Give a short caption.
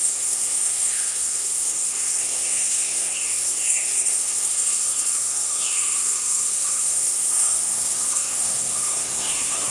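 Insect chorus (crickets) making a steady high-pitched drone, with many short bird chirps and whistled calls scattered over it.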